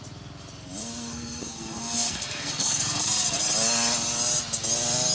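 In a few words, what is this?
dirt bike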